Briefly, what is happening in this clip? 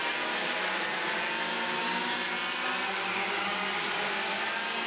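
Several Ford Focus midget race cars' four-cylinder engines running hard on track, a continuous loud blend of engines at high revs. Their pitches keep rising and falling as the cars accelerate, lift and pass.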